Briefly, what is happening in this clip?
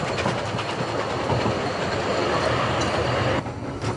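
Narrow-gauge railway carriage running along the track, wheels clattering in a fast, even rhythm over a steady rumble.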